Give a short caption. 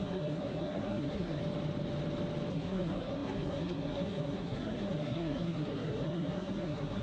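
Snack-pellet production line machinery running: a steady mechanical drone of motors and conveyors with a steady mid-pitched whine over it for most of the stretch.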